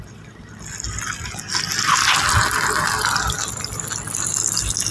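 Water trickling softly from a drip-irrigation emitter into sand, with a few light crackles about two seconds in.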